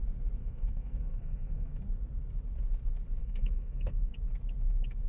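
Steady low road and engine rumble heard inside the cabin of a moving car, with a few faint light clicks in the second half.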